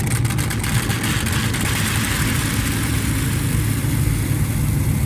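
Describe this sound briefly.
Small electric suction motor running steadily, pulling air and used engine oil through thin tubes into a glass jar under vacuum, with a steady hiss.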